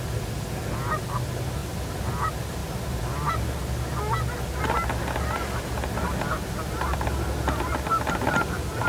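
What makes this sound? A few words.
goose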